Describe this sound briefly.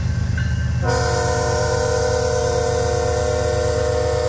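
BNSF diesel freight train passing through a level crossing, its locomotives and cars making a steady low rumble.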